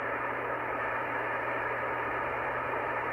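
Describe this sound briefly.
Icom IC-R8500 communications receiver in upper-sideband mode, tuned slowly around the 2-meter satellite band, giving a steady, muffled hiss of band noise with a low hum beneath it while it searches for the XW-2C satellite's beacon.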